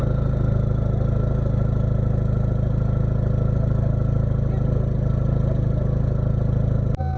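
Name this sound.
buggy engine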